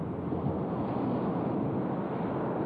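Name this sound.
ocean surf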